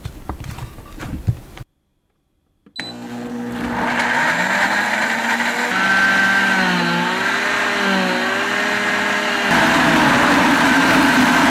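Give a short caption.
High-powered countertop blender puréeing dried red chilies, garlic and fruit into a thick paste.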